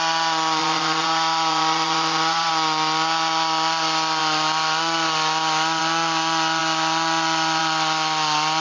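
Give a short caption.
Small 25cc two-stroke top-handle chainsaw running at high revs while cutting through a log, its pitch wavering slightly as the chain bites.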